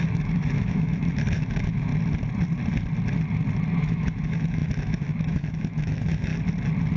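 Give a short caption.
Steady, loud wind rumble and road noise on a handlebar-mounted GoPro Hero 3+ on a road bike at racing speed, unchanging throughout.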